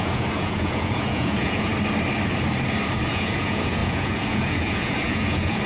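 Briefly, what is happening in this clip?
A boat's engine droning steadily, heard from on board, with rushing water and wind.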